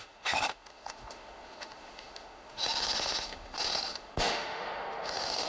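Airsoft rifles firing short bursts of automatic fire, about five bursts, some close and loud, others softer and further off, with one sharp single crack just before four and a half seconds in.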